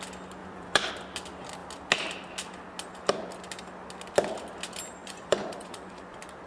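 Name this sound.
hammer blows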